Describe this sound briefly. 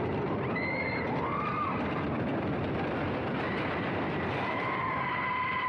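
Expedition Everest steel roller coaster train running fast along its track through a dark tunnel: a loud, steady rumble of wheels and rushing air.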